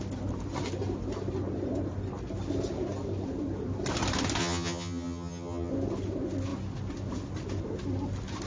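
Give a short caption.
Domestic pigeons cooing repeatedly in a loft cage over a steady low hum.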